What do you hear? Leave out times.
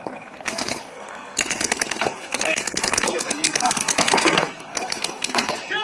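Paintball markers firing in rapid volleys, several long runs of fast shots one after another, with players' voices and shouts between the bursts.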